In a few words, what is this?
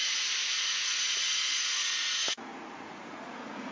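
toy motor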